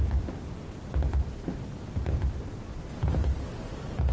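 A quiet room with faint, soft rustles and low bumps, about one a second.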